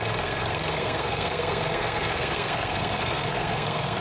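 M1A1 Abrams tank driving at speed, its gas-turbine engine and tracks making a steady, loud mechanical noise.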